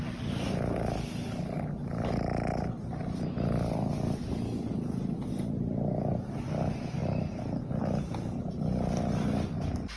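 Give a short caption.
Domestic tabby cat purring close to the microphone while being stroked, in uneven swells.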